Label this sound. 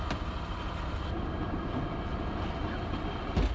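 fire engine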